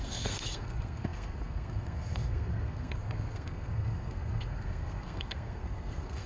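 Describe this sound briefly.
Leaves and small twigs rustling and snapping as leafy sprigs are picked from a bush and handled in the fingers, with scattered small clicks over a steady low rumble.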